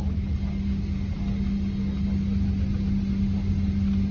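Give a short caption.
Cabin noise of an airliner taxiing after landing: the jet engines running at low power and the rolling rumble of the plane, a steady low hum over a deeper rumble.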